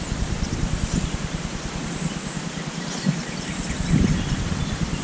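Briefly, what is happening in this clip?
Outdoor ambience by a lake.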